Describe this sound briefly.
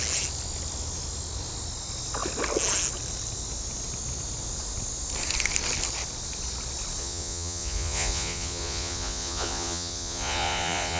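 Steady high buzz of summer insects.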